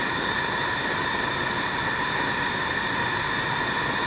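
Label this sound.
gas torch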